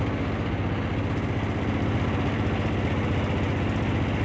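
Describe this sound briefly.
Boat engine running steadily at constant speed, close by and loud, with a low, even drone.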